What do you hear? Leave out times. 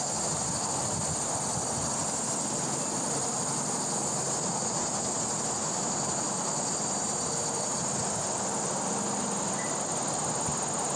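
Steady, faint chorus of insects with a constant high-pitched buzz, over a soft even hiss.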